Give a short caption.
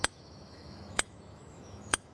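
Hand hammer striking the head of a steel rock drill held against stone, boring a hole by hand for splitting the rock with plugs and feathers.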